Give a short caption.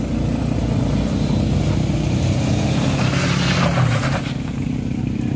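A coach's engine running loudly as it passes close by on a dirt climb.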